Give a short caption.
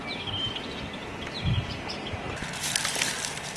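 Small birds chirping with short, falling calls.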